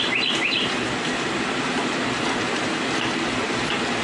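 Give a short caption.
A bird chirping.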